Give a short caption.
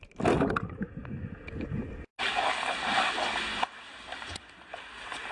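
Muffled gurgling and bubbling of water with short knocks and pops, picked up by a camera held underwater.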